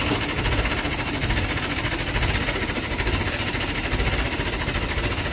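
A crane's engine running steadily with a low rumble while it holds a heavy paper-cutting machine in the air.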